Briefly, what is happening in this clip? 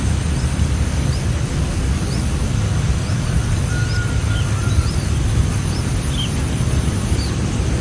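Outdoor ambience.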